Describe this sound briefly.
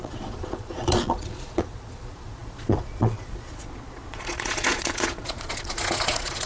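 Small handling noises from an oil filter housing cap being serviced by hand: scattered light clicks and knocks of plastic parts on a cloth-covered bench as the O-rings are changed.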